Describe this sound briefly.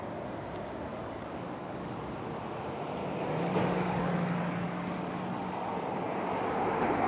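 Cars, vans and pickup trucks driving past close by on a highway.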